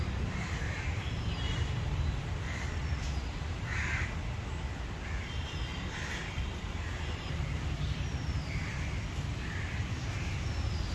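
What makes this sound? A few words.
bird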